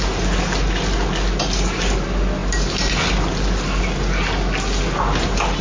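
Spaghetti being stirred through a thick carbonara sauce in a stainless steel pot: the utensil scrapes and knocks against the pot in scattered short clicks, over a faint steady sizzle of the simmering sauce.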